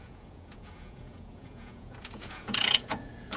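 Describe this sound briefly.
Ratchet wrench clicking as it turns a shock absorber's mounting nut. There are a few scattered clicks.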